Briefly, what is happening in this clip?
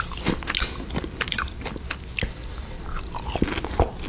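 Close-up chewing of fried dried seasoned squid (mực trủng khô tẩm).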